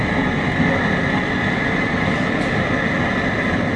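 Propane burner running steadily under a large stainless steel stockpot of water heating toward a boil for crawfish.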